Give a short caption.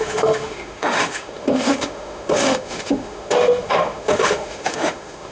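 Folding steel army spade scraping through and clinking against hot charcoal briquettes in a grill's steel firebox, shoving the coals into heaps to either side for an indirect-heat zone: a dozen or so irregular scrapes and clinks.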